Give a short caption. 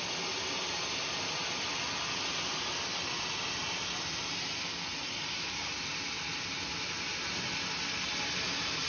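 Vertical band resaw running with its blade cutting lengthwise through a mahogany beam.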